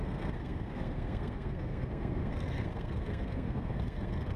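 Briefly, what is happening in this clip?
Loud, steady rush of air past a wing-mounted camera on a Nieuport 28 replica biplane making a forced landing after its Rotec R3600 radial engine failed.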